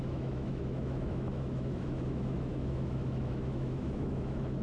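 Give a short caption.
Twin MAN V8 1200 hp marine diesel engines driving Marine Jet Power 350X waterjets at high speed: a loud, steady drone at one unchanging pitch, with the rush of the churning wake over it.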